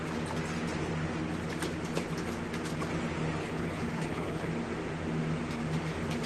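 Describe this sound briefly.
A puppy pawing and splashing water in a metal bowl, making scattered small splashes and clicks over a steady low hum.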